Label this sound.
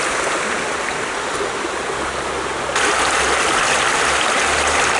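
running water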